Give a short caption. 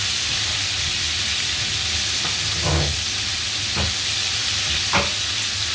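Coated chicken pieces frying in bubbling oil in a frying pan: a steady sizzle with scattered pops and crackles.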